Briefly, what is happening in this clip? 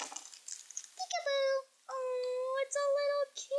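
Light clicks and crinkling as a small plastic toy and its packaging are handled.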